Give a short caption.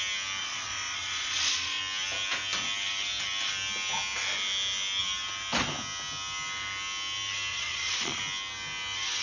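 Electric hair clippers running steadily, trimming short hair.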